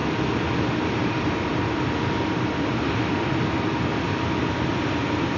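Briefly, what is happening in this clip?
BHEL 4850 kW, 6600 V wound-rotor slip-ring induction motor running steadily: a loud constant rush of cooling air with a lower hum and a thin steady whine over it.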